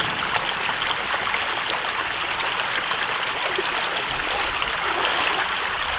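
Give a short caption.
Shallow floodwater rushing steadily through a gap in a bamboo fence, with occasional splashes from wading in the water.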